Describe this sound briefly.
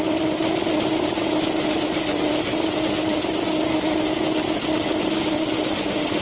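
Gas-fired Accucraft AC-12 Gauge 1 live-steam locomotive under steam and running its valve gear on a test stand: a steady hiss of steam and mechanical running noise.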